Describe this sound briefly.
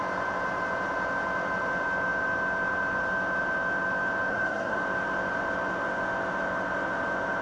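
Bridgeport knee mill running under power downfeed, its drill bit cutting down through the 1/4-inch wall of 4x4 square tubing. It makes a steady mechanical whine that holds several pitches and does not change.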